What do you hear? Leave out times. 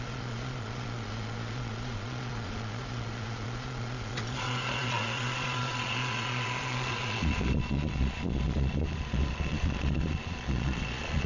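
1991 Comfortmaker two-ton heat pump outdoor unit with a Bristol compressor starting up in heat mode.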